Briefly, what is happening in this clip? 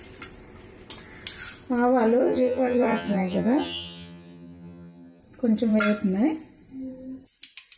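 Mustard seeds crackling and popping in hot oil in a nonstick frying pan: a scatter of sharp clicks.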